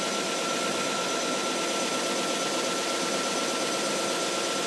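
Spindle of a Romi M17 CNC combination lathe running steadily at about 1,750 RPM: an even hum with a thin, steady high whine.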